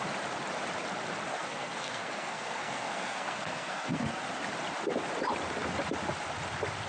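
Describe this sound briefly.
Steady rushing of a flowing stream.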